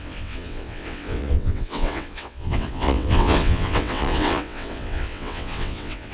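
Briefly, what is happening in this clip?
Mountain bike rolling fast down a dirt singletrack: tyres on loose dirt and stones, with the bike rattling over bumps and wind rumbling on the camera microphone.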